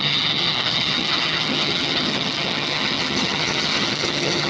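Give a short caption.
Boeing 777-200ER jet airliner passing low overhead on final approach with landing gear down.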